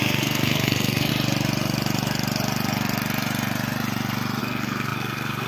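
Honda mini tiller's small single-cylinder four-stroke engine running steadily under load as its tines churn the soil, with a fast even chugging. It gets a little quieter toward the end.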